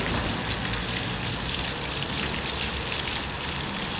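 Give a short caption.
Fountain water bubbling up from the top of an inverted concrete pyramid and splashing over its edges into the basin below: a steady rush of splashing water.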